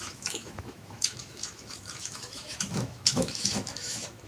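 People chewing and smacking food close to the microphone while eating with their hands: a rapid, irregular run of short clicky mouth sounds, thickest about three seconds in.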